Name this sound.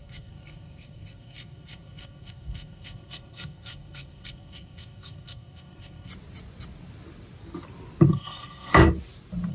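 paintbrush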